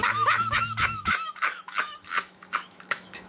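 A young man laughing in a string of short, breathy bursts, about three or four a second.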